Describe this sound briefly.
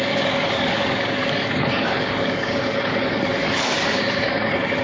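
Vehicle engine running with a steady, constant hum, and a few short clicks or knocks along the way.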